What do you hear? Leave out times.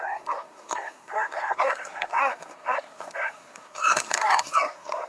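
Hounds baying and yelping on a hare's trail, many short calls rising and falling in pitch.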